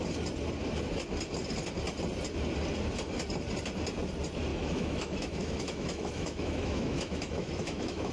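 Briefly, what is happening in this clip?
Diesel-hauled intercity passenger train passing close by at speed: a steady rumble of coaches rolling past, with rapid clicking of the wheels over the rail joints.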